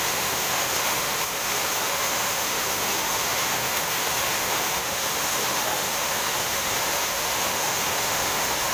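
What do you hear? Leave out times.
Torrential rain falling on a wet street: a steady, even hiss of a heavy downpour.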